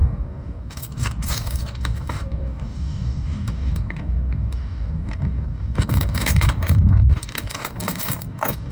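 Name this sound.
keys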